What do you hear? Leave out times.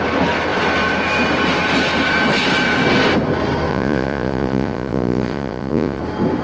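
CP Rail diesel locomotives, MLW (Alco) units among them, rolling past at close range: a steady engine rumble with repeated clacks of wheels over rail joints.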